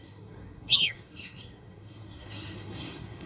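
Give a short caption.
House crows calling while they feed.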